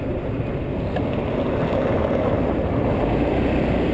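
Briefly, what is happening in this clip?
Honda SH300i scooter's single-cylinder engine running on the move in city traffic, heavy wind noise rushing over the microphone.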